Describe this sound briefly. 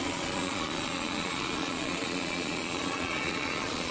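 Wyze robot vacuum running steadily: an even whir of its suction fan and brushes with a faint whine.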